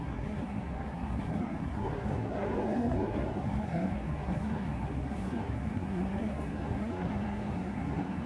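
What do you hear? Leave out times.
Sanyo Electric Railway 5030 series electric train running at speed, heard from inside the car.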